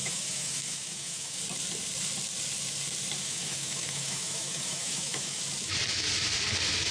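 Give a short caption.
Shredded chicken, corn, carrot and capsicum sizzling in hot oil in a nonstick frying pan, stirred with a spatula. The frying hiss is steady, with spatula scrapes mixed in, and its level steps up or down abruptly a few times.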